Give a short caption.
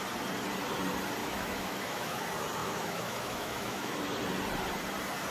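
Shark upright vacuum cleaner running steadily as it is pushed over carpet, sucking up dry soil: an even airflow noise with a steady low hum underneath.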